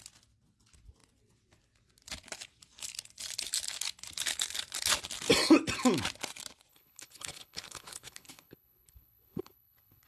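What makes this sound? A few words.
card pack wrapper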